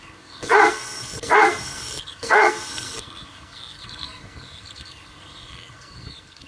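A dog barking three times, about a second apart.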